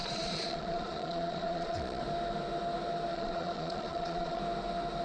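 Steady electrical hum with a constant faint tone from a powered DIY CNC test bench of stepper motors and drivers, with a few faint clicks.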